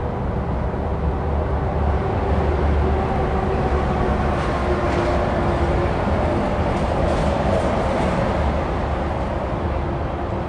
光復路二段2巷, East Dist., Hsinchu City - next to the highway
Early in the morning next to the highway, Zoom H2n MS+XY